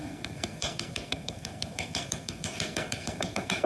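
A flat plywood paddle tapping the outside wall of a clay pinch pot held in the hand: a steady run of light, sharp taps, about five a second, starting about half a second in. The paddling smooths away fingerprints and firms up the pot's walls.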